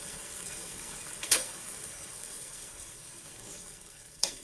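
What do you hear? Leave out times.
A metal ladle and a wire-mesh strainer scooping boiled banana heart out of a large steel pot of cooking water, with scraping and sharp knocks of metal on the pot.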